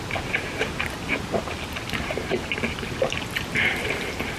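Mouth chewing a mouthful of jajangmyeon noodles in black bean sauce: faint, irregular wet clicks and smacks.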